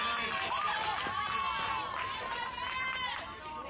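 Several voices of softball players and spectators shouting and calling out over one another during a play, with one long held shout from about a second in.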